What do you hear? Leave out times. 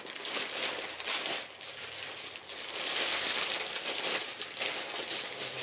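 Packaging crinkling and rustling as a parcel is opened by hand, with irregular sharp crackles throughout.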